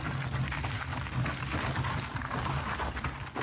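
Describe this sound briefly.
Mountain bike riding over loose, rocky singletrack: tyres crunching on gravel, with frequent small rattles and knocks from the bike over the stones, over a steady low rumble of wind on the microphone.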